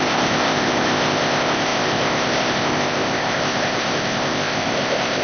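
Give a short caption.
Steady, unbroken rush of white water from a large tidal rapid's standing wave breaking on a big flood tide.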